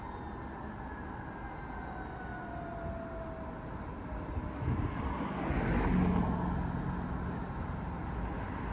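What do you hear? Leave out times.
Fire engine siren wailing in slow rising-and-falling sweeps as the truck approaches.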